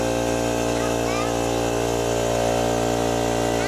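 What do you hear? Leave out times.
Kobalt 8-gallon electric air compressor switched on and running steadily, its motor and pump filling the tank with air, a loud steady hum.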